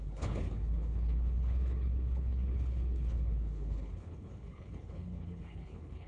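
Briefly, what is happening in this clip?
Inside a double-decker bus.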